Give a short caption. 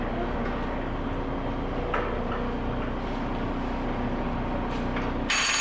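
Steady hum on a steamship's bridge.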